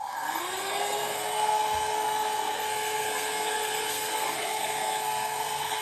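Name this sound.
hair dryer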